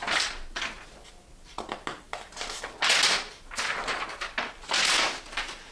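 Sheets of paper rustling and flapping as hand-held signs are handled and flung aside, in several short bursts, the loudest about three seconds in and again about five seconds in.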